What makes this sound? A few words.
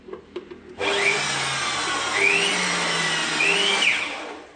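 power tool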